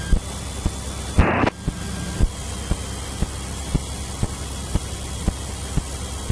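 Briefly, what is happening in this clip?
Aircraft radio and intercom audio feed carrying steady static hiss and hum between transmissions.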